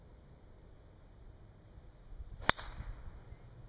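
Golf driver striking a teed golf ball: a single sharp crack about two and a half seconds in, with a brief ring after it.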